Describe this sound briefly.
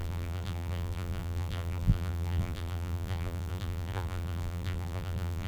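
Freshly serviced triple-chime mechanical wall clock movement, which the owner believes is a Hermle, ticking steadily with its face off.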